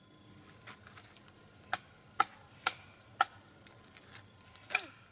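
A wooden stick used as a baton knocking on the spine of a knife blade driven into a piece of firewood, splitting it: about six sharp knocks, roughly two a second, starting about two seconds in.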